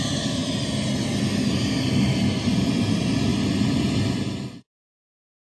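Pink noise test signal played through a Cicada Audio CHX 8-inch coaxial horn speaker, its tweeter turned down by a 3 dB attenuator: a steady, even hiss that cuts off abruptly about five seconds in.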